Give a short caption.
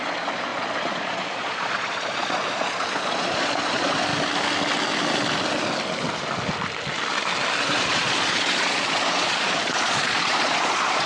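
Water gushing from a hose pipe onto ice and splashing across its surface while an ice rink is flooded.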